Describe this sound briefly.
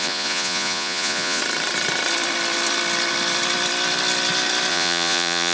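Small engine of a motorised bicycle running under way.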